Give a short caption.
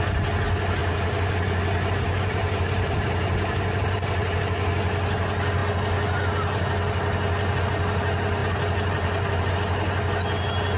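A vehicle engine idling steadily.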